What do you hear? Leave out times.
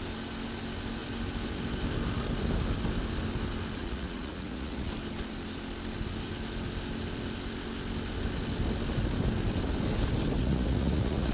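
Briggs & Stratton single-cylinder four-stroke kart engine at racing speed, heard onboard, its pitch rising and falling as the throttle is opened out of corners and eased into them.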